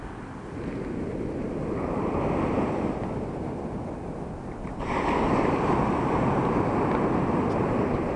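Ocean surf breaking and washing up a sandy beach: a steady rush of water that swells as a wave crashes about halfway through.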